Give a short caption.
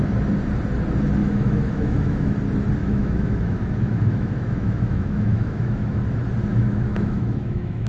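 MTR M-Train electric multiple unit pulling into the station and slowing to a stop: steady rumble of wheels on rails and traction equipment.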